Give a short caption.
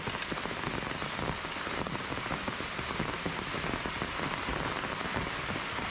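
Heavy rain falling steadily, a dense even hiss with close drops spattering throughout.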